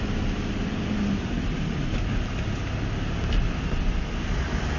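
Steady engine and road rumble heard from inside the cabin of a moving vehicle.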